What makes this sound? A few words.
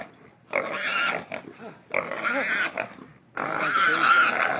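hog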